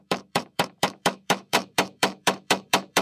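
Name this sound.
hammer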